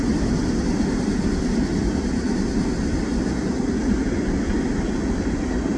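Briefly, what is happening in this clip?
Freight train of covered hoppers and tank cars rolling along the track: a steady rumble of wheels on rail.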